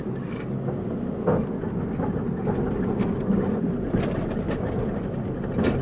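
Car driving, a steady run of engine and tyre noise with a few sharp knocks and rattles about one and a half, four and five and a half seconds in.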